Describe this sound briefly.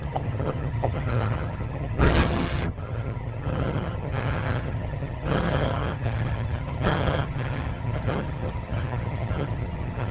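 Large adventure motorcycle running at low revs as it rides down a loose, rocky dirt track, with a steady low rumble and scattered knocks and clatter from stones under the tyres and suspension.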